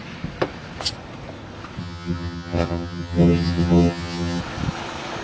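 Chevrolet Optra 1.8 four-cylinder engine idling steadily, its timing belt just reset, heard amid handling noise: scattered clicks and two strong low thumps about three and a half to four seconds in. The idle grows louder near the end.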